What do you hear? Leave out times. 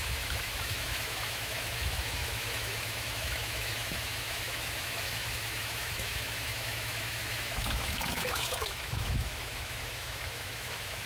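Koi pond water running and trickling steadily.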